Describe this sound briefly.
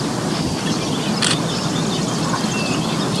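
Marsh ambience: a steady background hiss with small birds calling on and off in short high chirps and trills.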